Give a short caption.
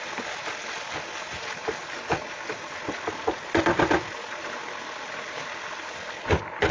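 Chicken and onions sizzling in a frying pan.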